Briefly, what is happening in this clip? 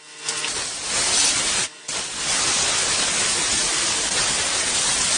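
Compressed-air blow gun hissing in long blasts at a brake drum, blowing it off after cleaning.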